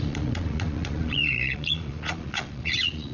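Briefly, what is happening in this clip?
Male Javan myna singing: a rapid, jumbled run of sharp clicks, harsh squawks and short whistles that glide up and down.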